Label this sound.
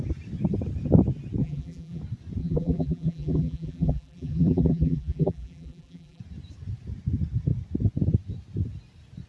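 wind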